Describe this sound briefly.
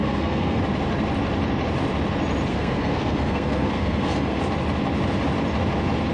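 Cummins ISL9 inline-six diesel of a 2011 NABI 40-SFW transit bus running steadily, heard from on board inside the bus together with road noise, the engine note holding level without revving up or down.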